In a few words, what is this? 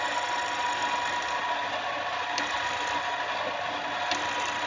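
drill press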